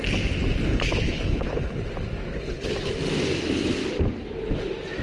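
A player running on a concrete floor, footsteps and gear rattling and scraping, with one sharp thud about four seconds in.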